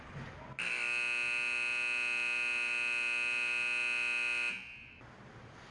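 Ice rink's period-end horn sounding one loud, steady blast of about four seconds, signalling the end of the first period.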